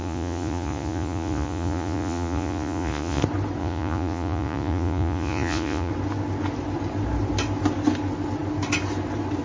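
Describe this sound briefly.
Braising liquid simmering in a stainless steel pot on an induction cooker, over the cooker's steady hum.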